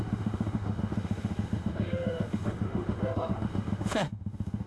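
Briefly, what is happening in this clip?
Yamaha Y15ZR's single-cylinder four-stroke engine idling with a steady low pulsing beat.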